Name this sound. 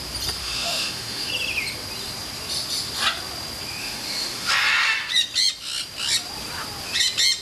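cockatoo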